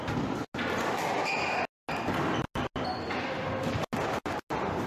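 Squash rally: the ball cracking off rackets and thudding against the court walls, with players' footsteps on the wooden court floor, echoing in the hall.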